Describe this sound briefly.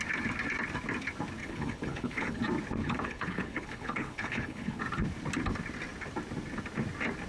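Underwater sound heard through a GoPro's waterproof housing on a crab trap: dense, irregular clicking and ticking from crabs clambering over the trap's wire mesh and bait cage, over a muffled low rumble of water.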